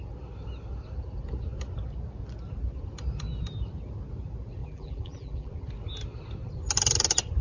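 Steady low wind rumble on the microphone aboard a small sailboat, with a few faint clicks and one brief, loud rattling hiss of about half a second near the end.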